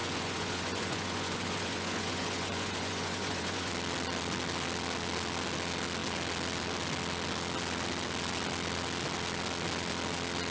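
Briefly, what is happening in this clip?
The engine of a small ground-effect craft running steadily, a constant drone with several fixed tones under a rushing noise.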